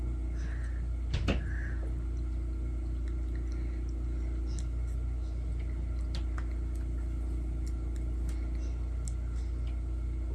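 Steady low electrical-sounding hum of room tone, with one brief knock about one and a half seconds in and a few faint clicks.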